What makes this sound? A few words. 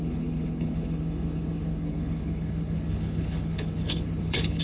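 cat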